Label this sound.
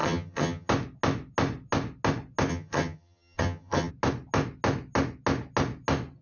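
hammer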